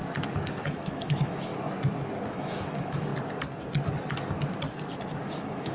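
Typing on a computer keyboard: a run of irregular keystroke clicks, thinning out about four and a half seconds in.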